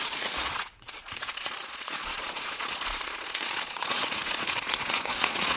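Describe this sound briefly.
Plastic packaging crinkling and rustling as it is handled and unwrapped.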